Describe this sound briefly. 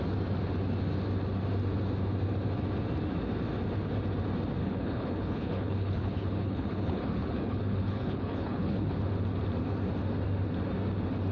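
Steady road noise of a vehicle cruising at highway speed, heard from inside the vehicle, with a constant low hum.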